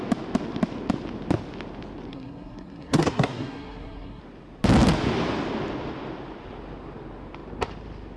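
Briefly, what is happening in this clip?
Aerial fireworks.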